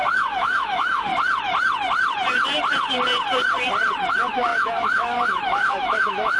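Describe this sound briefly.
Police car siren in fast yelp mode.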